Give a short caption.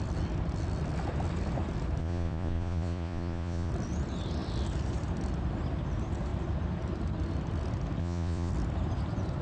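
Steady low rumble of outdoor background noise, with nothing distinct standing out.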